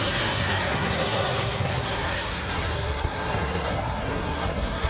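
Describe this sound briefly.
Jet airliner engines, Boeing 737 type, on a low landing approach.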